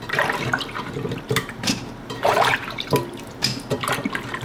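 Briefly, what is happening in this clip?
Okra pods being swished and rubbed by hand in a stainless steel pot of water in a sink: irregular splashing and sloshing with small knocks against the pot.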